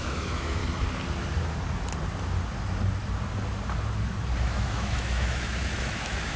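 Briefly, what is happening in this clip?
Steady rushing outdoor noise with a fluctuating low rumble, typical of wind on the microphone.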